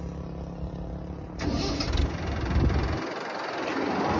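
A vehicle engine starting suddenly about one and a half seconds in, then running unevenly, loudest near three seconds.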